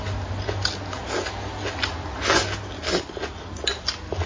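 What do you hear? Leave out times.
Close-miked eating of braised pork ribs: biting and chewing, with frequent sharp clicks of chopsticks against the bowl, over a faint low hum.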